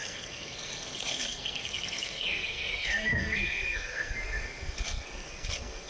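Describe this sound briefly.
Outdoor ambience of birds chirping and trilling, with an insect hum beneath.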